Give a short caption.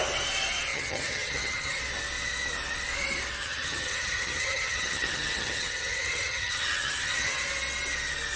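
Small FPV racing drones' motors and propellers whining, a high buzz that wavers up and down in pitch as the throttle changes, over a steady hiss.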